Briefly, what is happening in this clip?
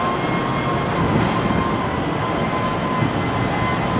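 Train running: a steady rumble with a faint steady whine over it.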